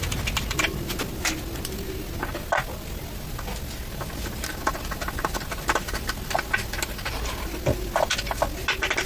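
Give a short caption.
Hand screwdriver driving screws through a hinge bracket into a rubberwood table top: scattered small clicks and ticks.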